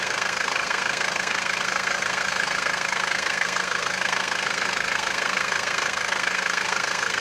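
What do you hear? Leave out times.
Mitsubishi Triton's 2.8-litre four-cylinder turbo-diesel engine idling steadily.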